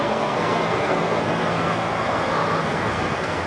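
Diesel container truck pulling past: steady engine running with tyre and road noise, easing slightly toward the end.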